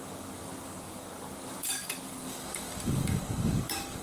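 A few light clinks of a utensil against a glass bowl of beaten egg: a sharp one with a brief ring about two seconds in, smaller ticks after it, and another sharp clink near the end, with a soft rustle of handling in between.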